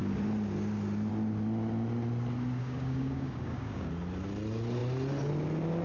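Car engine accelerating loudly: its pitch holds and creeps up, drops about halfway through as at a gear change, then climbs steadily again.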